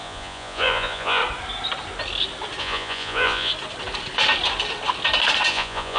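Dog barking and whining faintly in a few short calls, with a couple of sharp clicks near the end.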